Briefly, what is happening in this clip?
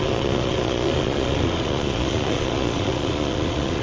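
Motor scooter engine running at a steady cruise while riding, with road and street traffic noise around it.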